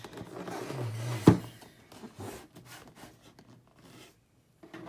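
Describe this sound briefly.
Cardboard Nikkor lens box handled and turned over on a wooden tabletop: rubbing, sliding and small clicks.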